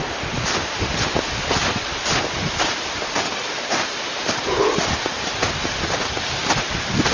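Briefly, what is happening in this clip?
Steady rushing of a small mountain waterfall.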